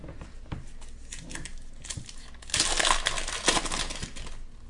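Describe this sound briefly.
A baseball card pack's wrapper being torn open by hand and crinkled.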